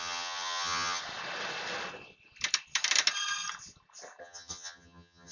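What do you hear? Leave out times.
Metal clinks and knocks as a truck's axle shaft is slid back into the wheel hub.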